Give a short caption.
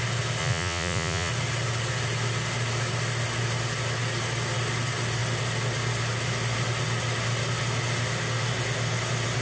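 Rice-polishing machine running with a steady low hum, polished white rice pouring continuously from its chute into the stainless-steel outlet hopper with a constant dense hiss.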